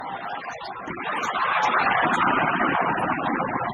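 Arena crowd cheering through a badminton rally, the noise swelling to a peak about halfway through and staying loud.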